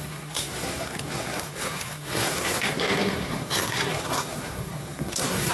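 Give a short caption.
Scattered light clicks and handling noises of knurled bolts being threaded by hand into a belt-drive clutch pressure plate, over a steady low hum.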